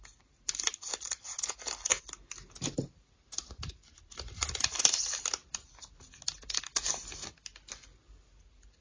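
Foil wrapper of a Yu-Gi-Oh! trading card booster pack being torn open by hand, with bursts of crinkling and tearing between about a half and seven and a half seconds in.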